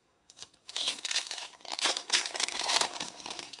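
Foil Pokémon TCG booster pack wrapper crinkling as it is torn open and the cards are pulled out, starting about half a second in and thickening into continuous crackling.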